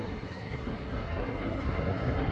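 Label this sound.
jet airliner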